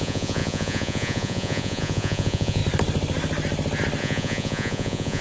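A small engine idling steadily nearby, a fast, even putter. A single sharp click sounds about two and a half seconds in.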